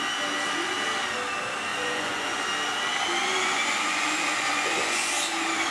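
Electric hand mixer running steadily, its beaters whisking fritter batter in a plastic bowl; the motor's whine drifts slightly up and down in pitch. It starts abruptly just after the start.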